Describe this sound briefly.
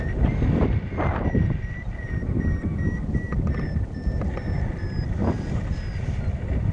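Airflow buffeting a camera's microphone in flight under a tandem paraglider: a steady low rumble of wind noise that swells and eases in gusts.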